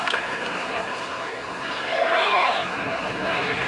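Sheep bleating: one long bleat about halfway through and another starting near the end, over background chatter.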